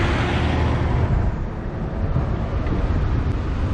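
A heavy flatbed crane truck passing close by, its noise fading away over the first second or so, then steady wind rumble on the microphone of the moving bicycle.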